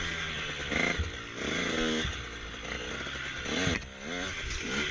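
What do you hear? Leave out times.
KTM two-stroke dirt bike engine revving up and down again and again as the throttle is opened and closed.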